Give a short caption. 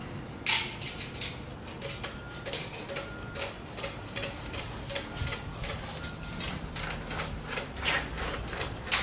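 Construction-site sounds: scattered sharp knocks and clicks over a faint steady low hum.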